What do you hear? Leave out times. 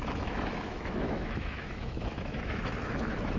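Mountain bike ridden fast down a dirt trail: wind buffeting the microphone over the steady rumble of tyres on dirt and gravel, broken by frequent short knocks and jolts as the bike runs over bumps.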